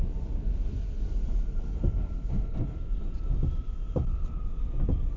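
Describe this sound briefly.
An R179 subway car running at speed, heard from inside: a heavy rumble with the wheels clacking sharply and irregularly over rail joints, and a faint whine that slowly drops in pitch.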